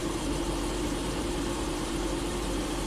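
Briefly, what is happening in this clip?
Ford 6.8-litre V10 in a 2012 E-Series bus idling steadily just after start-up. It is misfiring on cylinders 8 and 9, which the mechanic puts down to low compression in the newly installed engine.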